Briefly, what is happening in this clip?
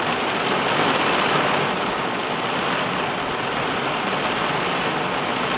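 Heavy rain drumming on a car's roof and windscreen, heard from inside the car: a dense, steady downpour that swells and eases in waves several times as gusts drive it.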